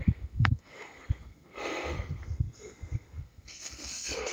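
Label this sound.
breathing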